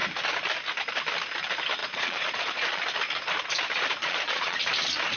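Light rain pattering, a steady dense crackle of rapid drop ticks.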